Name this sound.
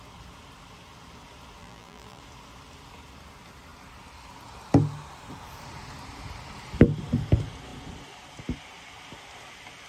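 rain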